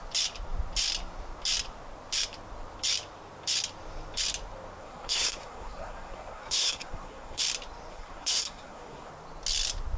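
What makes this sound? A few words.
ratchet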